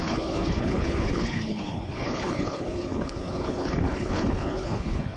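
Yamaha YTX 125's single-cylinder engine running hard as the motorcycle is pushed toward top speed, mixed with heavy wind rumble on the microphone.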